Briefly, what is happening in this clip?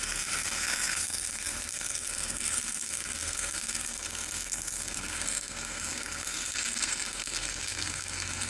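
Stick-welding (SMAW) arc from an E6013 electrode, 2.6 mm at 80 amps, running steadily as a bead is laid on a practice plate.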